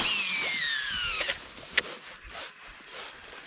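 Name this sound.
fishing reel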